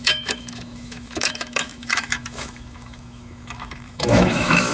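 Clicks and knocks as the pull-out fuse block is pushed into an air-conditioner condenser disconnect box. About four seconds in, the outdoor condenser unit starts with a sudden, loud, steady hum, showing that power is reaching it again.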